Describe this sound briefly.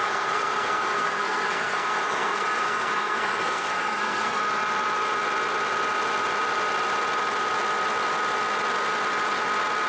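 Bridgeport vertical milling machine truing up an aluminium casting with a carbide end mill: a steady machining noise with a high, even whine.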